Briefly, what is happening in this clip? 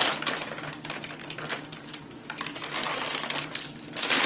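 Plastic packaging bag crinkling and rustling in uneven handfuls as it is cut open and pulled apart, with scattered clicks and taps.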